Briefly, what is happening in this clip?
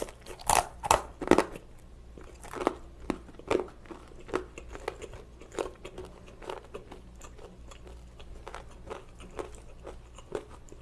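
Close-miked biting and chewing of crunchy deep-fried Korean snacks (twigim).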